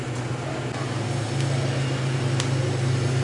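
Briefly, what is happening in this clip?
A steady low mechanical hum, like a motor or fan running, with a few faint clicks on top.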